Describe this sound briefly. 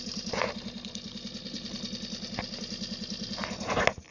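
Outboard motor idling steadily with a fast, even pulse. A few short knocks and rustles from handling the fish in the landing net stand out over it.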